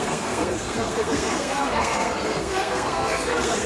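Indistinct chatter of several people talking in a shop, no one voice clear.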